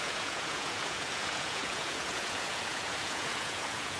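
A rocky stream rushing steadily over stones and a small cascade.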